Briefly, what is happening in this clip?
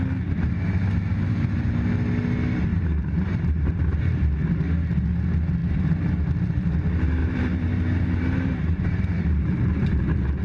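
Toyota Corolla GT rally car's engine heard from inside the cabin.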